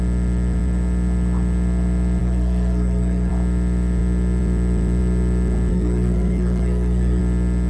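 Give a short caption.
Steady electrical mains hum.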